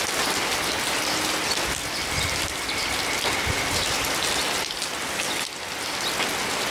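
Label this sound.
rain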